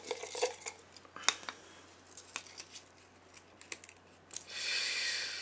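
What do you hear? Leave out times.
A small folded paper slip being handled and unfolded.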